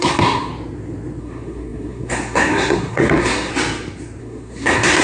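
Light taps and knocks against a mixing bowl as flour is added to cake batter: a couple of clicks near the start, two sharp taps a little past two and a half seconds in, and a short rustling stretch with more clicks near the end.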